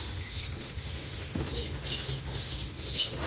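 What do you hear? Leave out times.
Small birds chirping repeatedly in quick short notes, over a steady low rumble.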